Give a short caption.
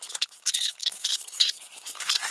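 Canoe paddle strokes in calm river water.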